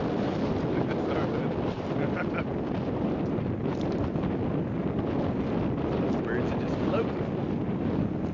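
Steady wind buffeting the camera microphone.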